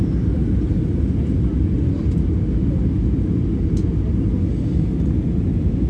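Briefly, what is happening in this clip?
Steady low rumble of jet airliner cabin noise, engine and airflow, heard inside the passenger cabin during the descent for landing.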